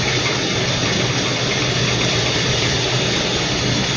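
Steady background hiss with a low, even hum underneath, with no distinct events: indoor room noise.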